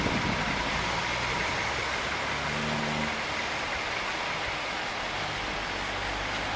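Heavy wrecker trucks' diesel engines running steadily, a low hum with cars moving about.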